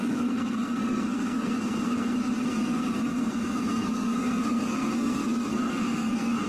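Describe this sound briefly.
Diesel-fuelled foundry furnace burner running with its electric blower: a steady drone with a higher whine on top.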